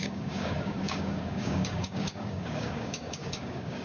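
Factory machinery noise: a steady low machine hum with a run of sharp clicks and knocks at irregular intervals.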